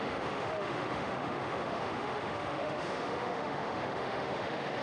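Steady rushing outdoor background noise with faint distant voices; the rocket itself is too far away to be heard.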